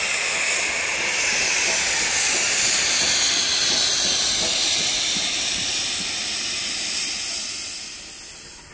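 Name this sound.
steam locomotive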